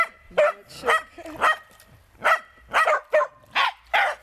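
Wire-haired dachshund puppy barking: about nine short, high barks at roughly two a second.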